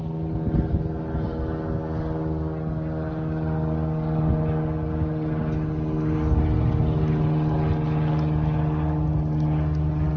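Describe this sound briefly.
A steady, low engine drone at a constant pitch, growing slowly louder.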